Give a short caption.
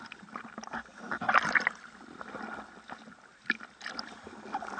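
Seawater splashing and lapping against a bodyboard and the 360° camera mounted on it, in irregular bursts.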